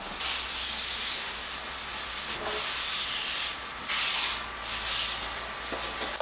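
A cloth wiping along a metal shelf: faint rubbing in a few long, swelling strokes.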